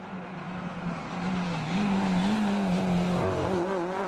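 Rally car engine running hard at high revs, its pitch wavering slightly with the throttle, with tyre and road noise. It gets louder about two seconds in as the car comes close and passes.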